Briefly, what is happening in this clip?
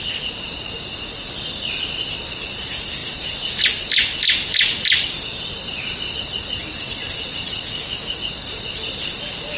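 Tropical forest ambience: a steady high insect buzz and repeated chirping.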